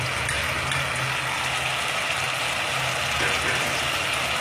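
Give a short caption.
Chopped-onion masala with Kashmiri red chili powder frying in oil in a pan: a steady sizzle.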